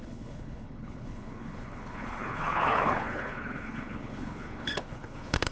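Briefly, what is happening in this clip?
Steady road noise from inside a moving car.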